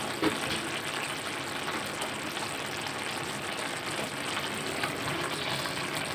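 Chayote and tuna simmering in broth in a wok on a gas burner: a steady, soft bubbling crackle. A brief knock near the end.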